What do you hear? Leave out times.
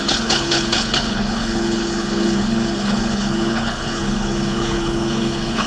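Excavator working demolition.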